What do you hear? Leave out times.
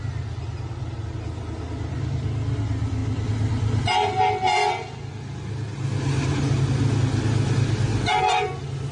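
2800 class diesel locomotive horns sounding a chord of several notes in a string of blasts, some long and some short.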